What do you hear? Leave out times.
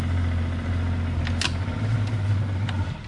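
Small outboard motor on a Gheenoe skiff running steadily at low speed.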